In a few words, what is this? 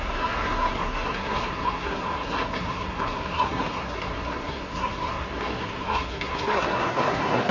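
rain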